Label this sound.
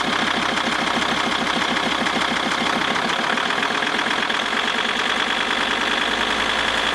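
boat engine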